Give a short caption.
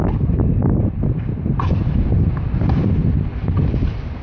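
Tennis ball struck with rackets during a clay-court rally.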